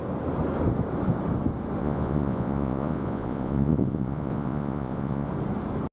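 Steady road and wind noise from a car driving at speed. It cuts off abruptly near the end.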